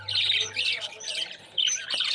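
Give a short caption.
A flock of budgerigars chattering and chirping continuously.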